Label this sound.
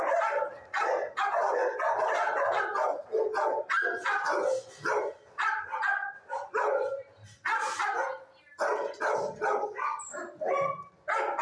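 dogs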